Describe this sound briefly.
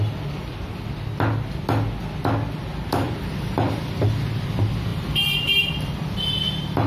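A butcher's knife chopping raw chicken pieces on a wooden log chopping block.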